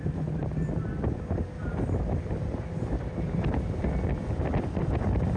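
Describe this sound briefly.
Motorboat engine running while towing a water skier, with wind buffeting the microphone and the hiss and splash of wake and spray.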